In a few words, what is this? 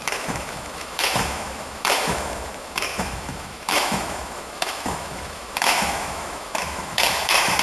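slap kick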